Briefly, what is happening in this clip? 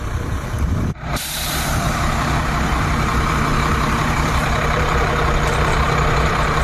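Fire truck's diesel engine idling steadily, with a few short hisses of air like air-brake releases.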